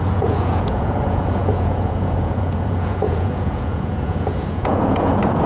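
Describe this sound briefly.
Chef's knife slicing jalapeño, lime and ginger on a wooden cutting board.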